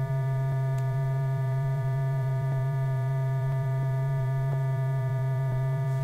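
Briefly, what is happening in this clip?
Steady low electrical hum with a row of fainter higher tones over it, unchanging, the mains hum carried on an old film soundtrack.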